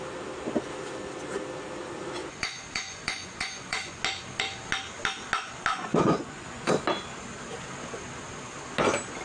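Hammer blows on metal at the flywheel hub of a five-horsepower diesel engine. About eleven sharp, ringing strikes come at roughly three a second, followed by a few heavier, scraping clanks.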